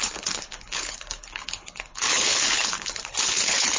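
Plastic candy bag crinkling as it is handled and turned over: scattered crackles at first, then two longer spells of rustling, one about two seconds in and one near the end.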